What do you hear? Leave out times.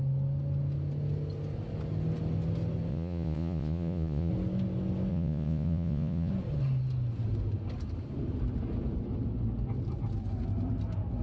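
Turbocharged Saab engine driven hard on a race track, heard from inside the car.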